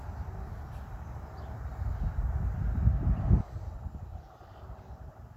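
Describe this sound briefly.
Wind buffeting an outdoor microphone.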